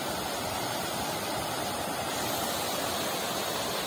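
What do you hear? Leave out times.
Large park fountain running.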